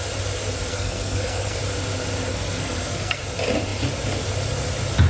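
Onion-tomato masala frying in a pan: a steady sizzling hiss over a low steady hum, with a single knock about five seconds in.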